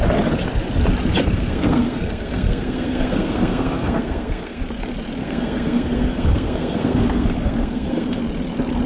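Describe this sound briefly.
Mountain bike riding down a dirt trail: knobby tyres crunching over dirt and stones, with irregular knocks and rattles from bumps over a steady hum.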